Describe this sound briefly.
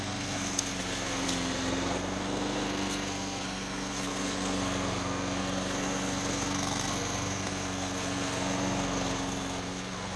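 Petrol walk-behind lawn mower engine running steadily under load.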